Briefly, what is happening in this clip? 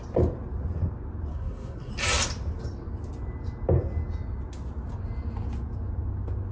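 Ingredients being added to a stainless-steel mixing bowl.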